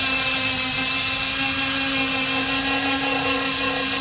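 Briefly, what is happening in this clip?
Handheld angle grinder with an abrasive disc grinding paint off a dented steel car door down to bare metal, its motor whining steadily.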